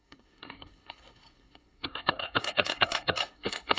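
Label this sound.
airsoft gun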